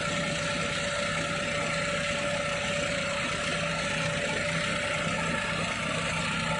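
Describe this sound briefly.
Tractor engine sound running steadily, a constant drone with one strong whine that edges slightly higher in pitch over the course of the sound.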